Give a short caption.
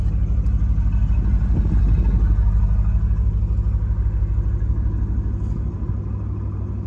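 Tuned Audi RS7's twin-turbo V8 through a straight-piped Milltek exhaust.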